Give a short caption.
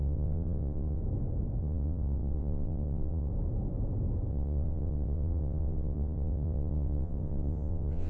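Steady low road noise inside a car's cabin at highway speed: tyres on the pavement and the engine under wind against the body.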